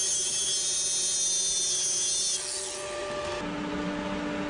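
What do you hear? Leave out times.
Steady electrical hum of a running inverter welder and its cooling fan.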